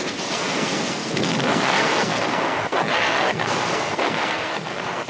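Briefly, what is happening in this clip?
Battle soundtrack.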